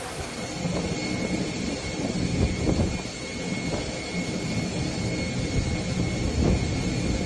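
Airliner jet engines running as the plane taxis through deep floodwater: a steady high whine over a low rumble that swells and fades with the rush of water and spray.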